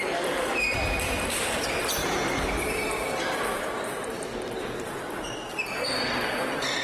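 Busy table tennis hall: celluloid-type ping-pong balls clicking on tables and bats from many tables at once, with short high squeaks and a hum of voices echoing in the large hall.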